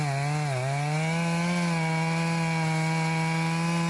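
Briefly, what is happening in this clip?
Stihl MS 382 two-stroke chainsaw cutting through a thick rain tree trunk. The engine is held at high revs, its note sagging as the chain loads up in the wood and dropping and picking back up several times between pushes.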